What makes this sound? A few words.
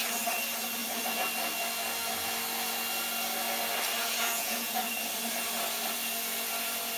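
gyroscope motor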